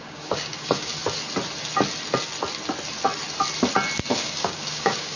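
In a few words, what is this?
frying pan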